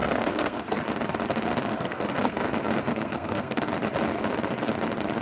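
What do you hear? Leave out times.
Fireworks barrage: a dense, continuous rumble of bursts with rapid crackling.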